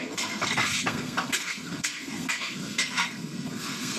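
A long metal ladle clanking and scraping irregularly against a large metal wok as noodles are stir-fried, over the steady hiss of the frying.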